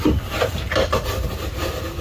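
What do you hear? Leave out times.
Scattered light knocks, clicks and rubbing from a plastic jug and a paint roller being handled while the roller is cleaned of oil-based polyurethane.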